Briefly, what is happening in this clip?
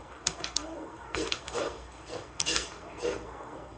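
Keys being typed on a B.O.W. keyboard with round, typewriter-style keycaps.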